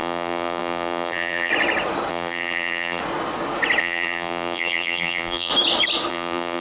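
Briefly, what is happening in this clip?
Northern mockingbird singing: a long string of varied phrases, some high and some lower, each a rapid run of notes repeated several times before it switches to a new one.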